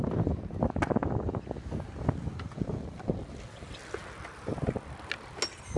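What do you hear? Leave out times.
Wind buffeting the microphone over the rumble of a mini BMX's small fat tyres rolling on concrete, with scattered knocks and clacks from the bike.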